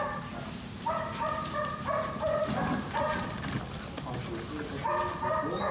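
Belgian Malinois puppies at play, giving short, high yips in quick runs of two or three, with some lower growling sounds, over light rustling and clicks from the plastic bag they are tugging.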